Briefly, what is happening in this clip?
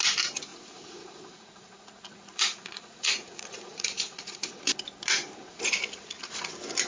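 Sharp, scattered clicks and snaps of small plastic and metal phone parts being handled and pried apart during disassembly.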